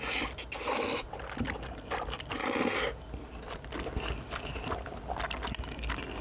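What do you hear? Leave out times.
Close-miked eating of wide, sauce-coated stir-fried noodles: several short wet slurps.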